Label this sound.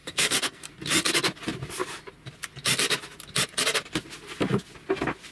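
plywood scraping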